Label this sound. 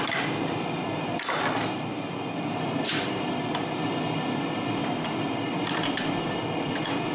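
hammer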